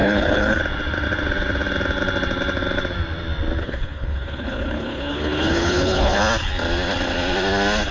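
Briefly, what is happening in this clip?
Dirt bike engine running under the rider, its pitch climbing and dropping again and again as the throttle is worked along a rough grassy trail.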